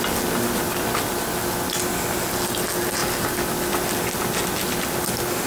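Knife and fork cutting through a stack of soft pancakes, with scattered light clicks of the cutlery against the plate, over a faint steady hum.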